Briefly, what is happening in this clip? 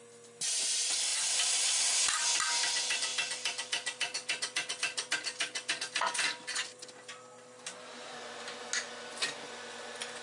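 Hand tools working on metal car suspension parts.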